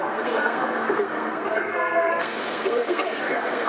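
Several people talking over the steady running of a Karosa B931E city bus, with a short beep about two seconds in followed by a hiss.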